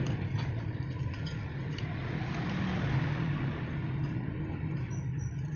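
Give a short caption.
Steel motorcycle wheel spokes clinking against one another and against the alloy hub as they are threaded by hand through the hub flange holes: irregular light metallic clicks and rattles. A steady low rumble runs underneath.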